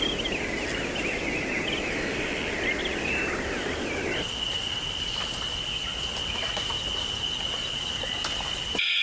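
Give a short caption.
Spliced wild-bird ambience. It opens on a steady high tone.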